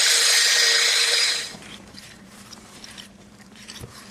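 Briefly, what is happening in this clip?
Power drill spinning a mixing paddle, blending black pigment into epoxy resin.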